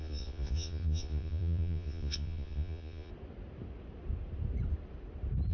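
Wind buffeting the microphone in a steady low rumble, with a few small clicks, the sharpest about two seconds in.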